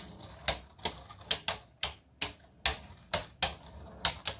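Two Beyblade Burst Rise Hypersphere spinning tops, Dusk Balkesh and Right Artemis, clashing as they spin in a plastic stadium: about a dozen sharp clacks at uneven spacing, two or three a second.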